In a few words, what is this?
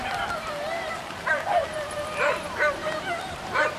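dog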